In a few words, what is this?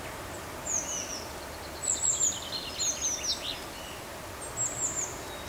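songbird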